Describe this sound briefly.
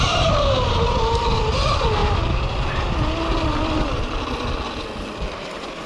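Cake Kalk OR electric motocross bike riding a rough dirt trail: the electric motor's whine wavers with the throttle over a heavy low rumble of riding noise.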